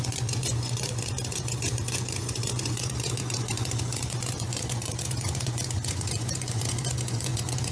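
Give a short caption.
Pro Mod drag car's ProCharger-supercharged V8 idling loud and steady at close range, a lumpy rumble of rapid, even firing pulses.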